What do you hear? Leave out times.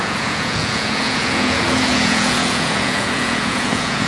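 Steady road traffic noise from passing cars and trucks.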